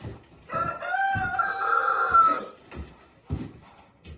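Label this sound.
rooster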